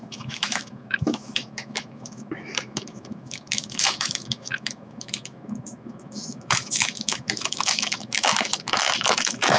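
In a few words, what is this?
foil wrapper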